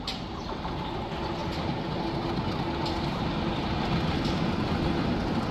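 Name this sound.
train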